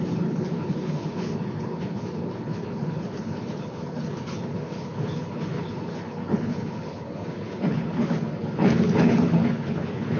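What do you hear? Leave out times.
Zurich city tram heard from inside while riding.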